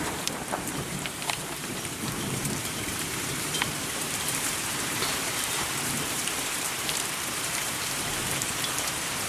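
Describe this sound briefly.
Thunderstorm: steady heavy rain throughout.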